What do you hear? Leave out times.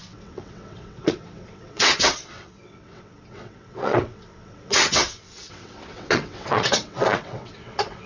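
Brad nailer being reloaded with longer brads and fired into a board: about a dozen sharp clacks and snaps, unevenly spaced, some in quick pairs.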